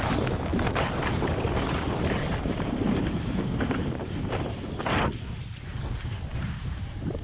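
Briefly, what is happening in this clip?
Heavy wind buffeting the microphone during a fast run down a ski slope, over the hiss and scrape of edges sliding on snow.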